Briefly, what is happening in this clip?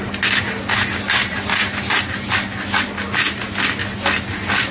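Noodle broth boiling hard in a frying pan on an electric hob.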